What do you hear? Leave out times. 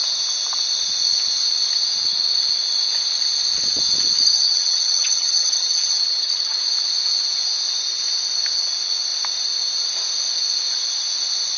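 Dense, steady chorus of summer insects shrilling without a break.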